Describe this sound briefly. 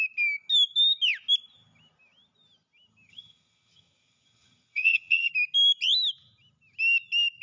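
Oriental magpie-robin singing.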